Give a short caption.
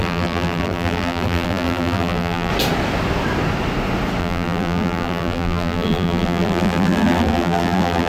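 Road traffic on a city street: vehicles running past in a steady wash of noise.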